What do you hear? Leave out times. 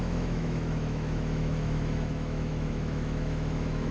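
Polaris Sportsman ATV engine running steadily under way.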